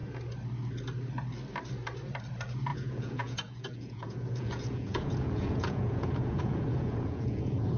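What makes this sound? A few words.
ratchet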